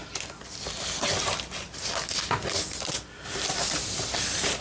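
Black plastic mailer bag wrapped in packing tape crinkling and rustling in irregular crackles as hands grip it and pull at its taped wrapping.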